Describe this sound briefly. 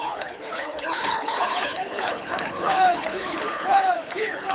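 Several voices of players, coaches and spectators shouting and calling out at once at an outdoor soccer match.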